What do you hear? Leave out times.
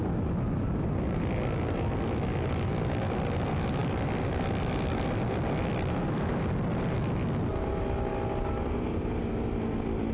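Honda CBR sport motorcycle under way, its engine running with the pitch rising and falling as speed changes, under a heavy rush of wind on the microphone.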